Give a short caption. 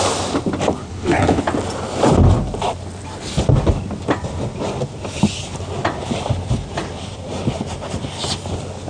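Handling noises from a pull-out wooden slatted bed and its mattress.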